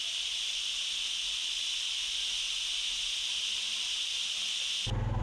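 Steady high-pitched buzz of an insect chorus that cuts off abruptly about five seconds in, giving way to a low steady engine hum.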